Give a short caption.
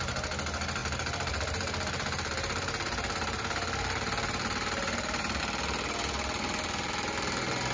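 Homemade single-cylinder steam engine running fast, fed from a soda-can boiler, with a hiss of escaping steam.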